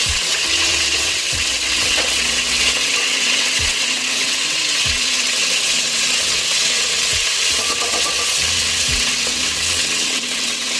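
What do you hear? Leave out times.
Chicken thighs and wings frying in hot oil in an aluminium pot, a steady sizzle, with scattered clicks of metal tongs against the pot as the pieces are turned.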